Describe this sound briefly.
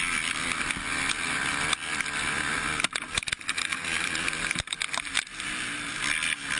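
Racing quad engines at a motocross start.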